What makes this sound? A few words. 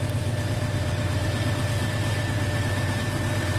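locomotive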